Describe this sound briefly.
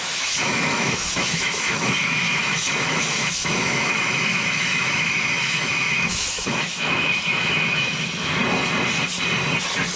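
Compressed air hissing steadily as it is blown through a snowblower's fuel tank to clear it out. It starts abruptly and holds with small flutters.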